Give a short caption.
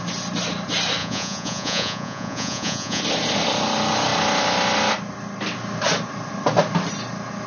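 Hand tools scraping, rubbing and clinking on the metal of a bare engine block and cylinder head.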